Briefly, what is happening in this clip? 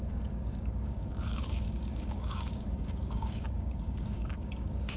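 A person chewing and biting into tacos close to the microphone, with wet mouth sounds from broth-soaked bites and scattered sharp crunches.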